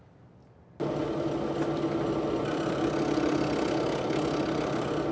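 Drill press spinning a 120-grit sanding drum, shaping the curved edge of a black walnut leg blank: a steady motor hum with sanding hiss. It starts abruptly about half a second in and dies away near the end.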